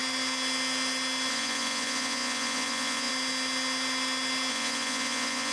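Electric heat gun running steadily on high: a constant motor hum with fan hiss.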